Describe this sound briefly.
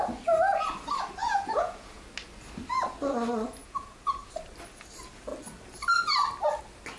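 Month-old Great Pyrenees–Anatolian Shepherd cross puppies whimpering and yipping. Many short high whines come in quick runs, mixed with a few longer cries that fall in pitch.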